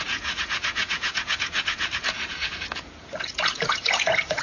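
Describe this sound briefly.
Makeup brush bristles scrubbed rapidly on a ridged silicone cleaning pad in soapy water, a steady bristly swishing.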